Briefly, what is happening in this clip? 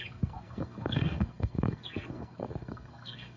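Ten-day-old budgerigar chicks peeping.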